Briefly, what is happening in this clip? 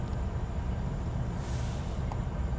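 Diesel-electric locomotives idling.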